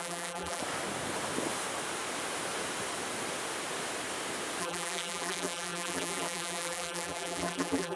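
Steady rushing noise of strong wind, with a few gusts buffeting the microphone near the end.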